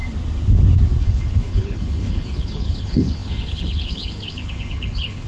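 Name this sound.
cow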